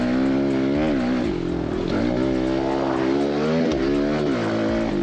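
Pit bike engine running under way, its pitch rising and falling several times as the throttle is opened and eased off.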